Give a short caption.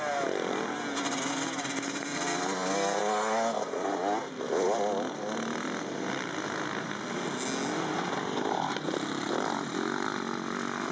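Motocross dirt bike engine being ridden, its pitch rising and dropping back several times as the throttle is opened and closed.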